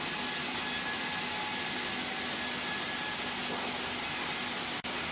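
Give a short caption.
SERRA Bavaria SL130i horizontal band sawmill running and cutting a log: a steady dense saw noise over a constant machine hum.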